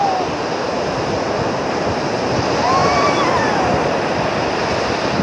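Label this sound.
ocean waves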